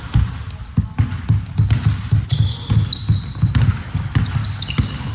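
Basketball play on a hardwood court: a ball bouncing in quick irregular thumps, with sneakers squeaking in short high chirps as players cut and stop.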